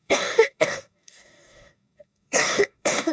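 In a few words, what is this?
francolin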